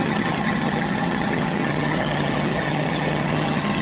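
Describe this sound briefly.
Massey Ferguson GC1710 compact tractor's three-cylinder diesel engine running steadily while the steering is turned with weight on the front loader; the motor bogs down a little under the steering load.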